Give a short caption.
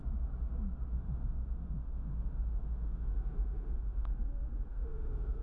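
Steady engine and road rumble heard from inside the cabin of a moving Nissan Vanette van.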